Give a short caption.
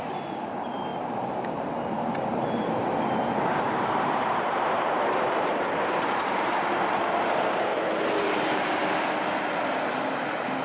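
Kenworth T909 heavy-haulage truck pulling a loaded multi-axle low-loader, its diesel engine and tyres growing louder as it approaches.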